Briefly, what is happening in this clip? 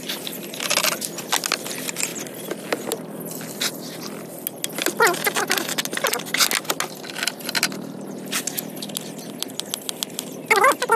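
Hands handling a portable sprayer's hose fittings and a plastic bottle: scattered sharp clicks and knocks with light rustling, the engine not running.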